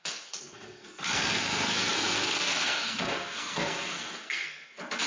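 Impact wrench hammering on a bolt at the rear suspension for about a second and a half, starting about a second in and then tailing off. Short clanks of tools and metal come before and after.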